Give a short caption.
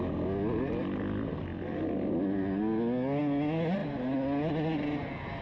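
Motocross bike engine heard from on board, its pitch rising and falling repeatedly as the throttle is opened and closed through the track's turns and straights.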